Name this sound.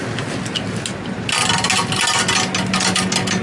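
tools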